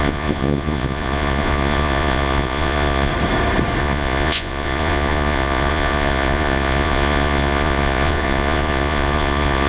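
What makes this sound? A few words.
diesel locomotive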